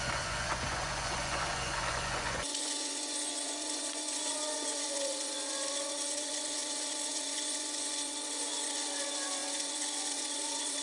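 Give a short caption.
Portable USB-rechargeable electric coffee grinder running, its motor grinding beans with a steady whirr.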